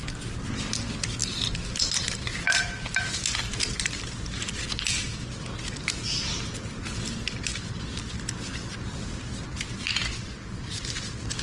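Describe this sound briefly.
RHINO USA ratchet tie-down straps being handled on a tile floor: the nylon webbing rustles, and the metal S-hooks and ratchet buckles give scattered sharp clicks and knocks.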